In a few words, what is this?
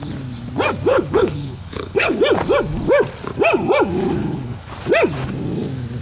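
barking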